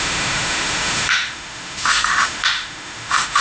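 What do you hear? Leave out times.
A kitchen knife slicing a rolled turmeric leaf into thin strips on a bamboo cutting board: a string of sharp, irregular cuts as the blade taps the board.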